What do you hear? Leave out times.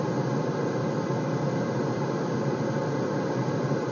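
Steady white-noise track: a constant, deep rushing hiss weighted toward the low end, with no change or break.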